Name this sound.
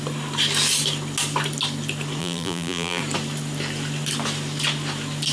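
eating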